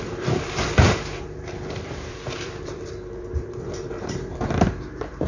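Unpacking noises: a cardboard box and its woven plastic sack wrapping being handled, with faint rustling and two sharp knocks, about a second in and near the end.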